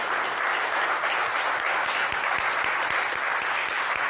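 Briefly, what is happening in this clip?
Audience applauding a winner's announcement.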